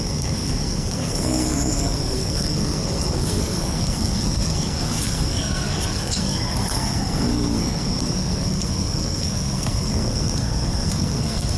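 Insects trilling on one steady high pitch, over a low rumble of outdoor background noise.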